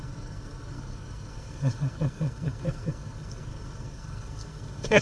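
Low, steady vehicle rumble heard from inside a car, with faint voices about one and a half seconds in and a short laugh near the end.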